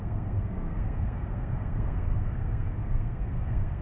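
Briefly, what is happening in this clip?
Two F-15 fighter jets' twin engines at takeoff power.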